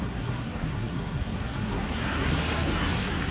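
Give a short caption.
Street traffic of motorbikes and cars, a steady hum of small engines and tyres passing.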